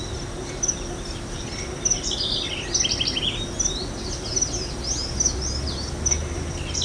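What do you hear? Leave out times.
High-pitched animal calls.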